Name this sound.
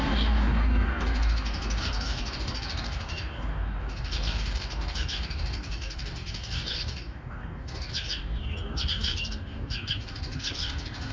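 bird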